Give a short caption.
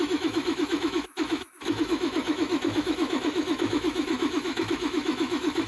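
7.3 Powerstroke turbo-diesel V8 cranking over on the starter in a fast, even rhythm, with a few brief breaks and occasional louder pops. It is a hard cold start in the low 20s °F without the block heater plugged in, the engine struggling to catch while blowing white smoke.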